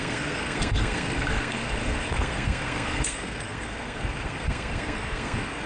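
Eating sounds: chewing and chopsticks knocking against food and a foil tray, with soft low thumps several times and one sharp click about three seconds in, over a steady background hiss.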